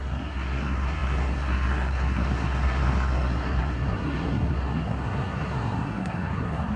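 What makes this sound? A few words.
wind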